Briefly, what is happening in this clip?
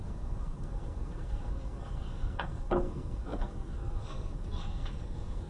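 Handling noise on a moving camera: a steady low rumble with scattered sharp clicks and knocks.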